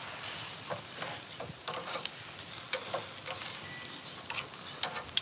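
Meat sizzling on a barbecue grill, with metal tongs clicking against the grate now and then as pieces are turned.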